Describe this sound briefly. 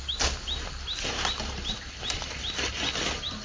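Irregular sharp snaps and rustles as taro plants are picked by hand.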